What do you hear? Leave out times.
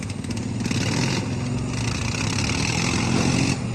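Several pro-modified lawn mower engines running together, their pitch rising and falling over and over as the drivers rev and ease off.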